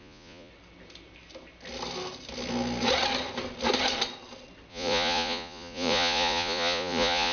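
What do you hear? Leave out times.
Drill spinning a lawnmower engine's crankshaft in four bursts of whirring.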